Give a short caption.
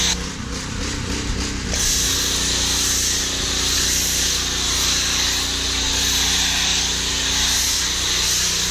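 Pressure washer running with a foam cannon attached, a steady hiss of spraying foam over the machine's hum.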